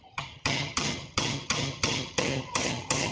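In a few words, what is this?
hammer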